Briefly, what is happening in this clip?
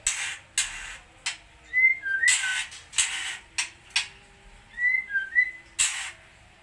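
About a dozen short rustling, hissing noise bursts from a dry-grass bird's nest being handled and parted.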